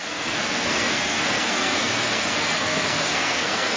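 A steady, even hiss of background noise that swells slightly in the first half second and then holds.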